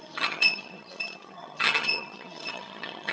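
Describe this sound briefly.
Metal horizontal bar creaking and squeaking in its fittings as a gymnast swings round it in backward circles.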